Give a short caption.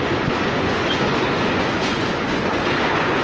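Double-stack container cars of a freight train rolling past: a steady rumble of steel wheels on rail with repeated clicks.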